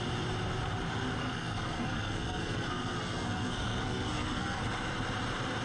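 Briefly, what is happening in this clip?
Motorcycle engine running while riding, heard from an onboard camera, with heavy wind rush; the engine note glides slowly up and down as the revs change.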